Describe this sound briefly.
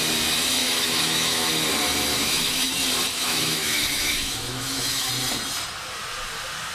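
Power tool cutting, with a grinding hiss and a motor pitch that sags and recovers again and again under load.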